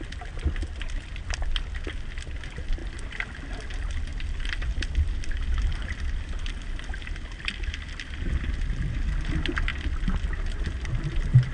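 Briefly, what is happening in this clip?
Underwater ambience heard by a submerged camera.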